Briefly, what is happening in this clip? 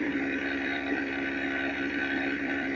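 Steady droning background noise with a constant hum, unchanging throughout.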